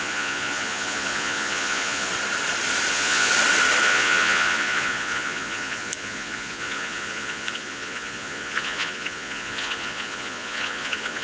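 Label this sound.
surf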